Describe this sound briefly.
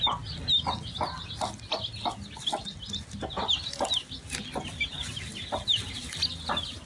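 Chick peeping in a steady run of short, high peeps as it hatches, while its eggshell is picked away by hand, with small clicks of shell and straw.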